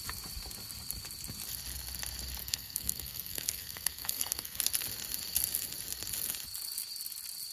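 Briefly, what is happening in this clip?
Pacific saury sizzling on a grill net over a wood campfire, with small crackles and pops.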